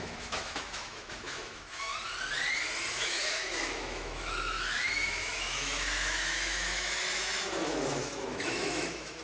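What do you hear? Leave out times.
Small nitro engine of an HPI Savage SS radio-controlled monster truck revving up and down over and over, each burst of throttle a rising whine, echoing off the concrete of a parking garage.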